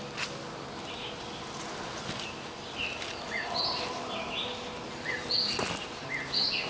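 Birds calling in woodland, short chirps repeating every second or so. There is one sharp knock nearly six seconds in.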